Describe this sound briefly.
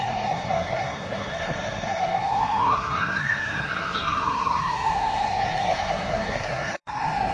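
Fire engine siren wailing in slow cycles.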